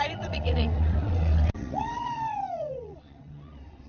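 Chatter over a low rumble, cut off abruptly a little under halfway; then a long rising-then-falling "whoo" from a roller coaster rider.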